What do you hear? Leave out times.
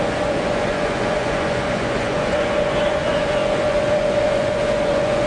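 Gas-fired crucible furnace burning at full fire.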